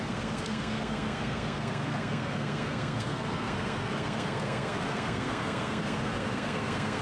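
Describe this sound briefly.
Steady machinery noise with a low, even hum, unbroken throughout.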